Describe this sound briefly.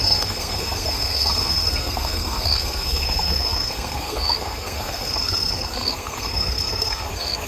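Crickets singing in the undergrowth.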